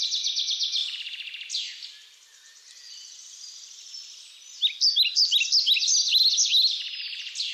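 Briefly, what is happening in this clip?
Songbirds chirping and singing.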